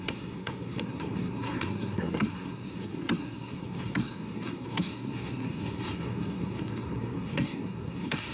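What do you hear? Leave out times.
Wood being chopped by hand at a downed tree.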